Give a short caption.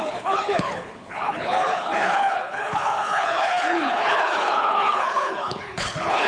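Players and spectators shouting and calling over one another on a football pitch.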